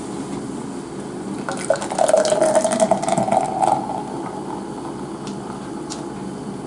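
A drink poured from an aluminium can into a stainless steel tumbler: liquid splashing into the metal cup, loudest for about two seconds starting about one and a half seconds in.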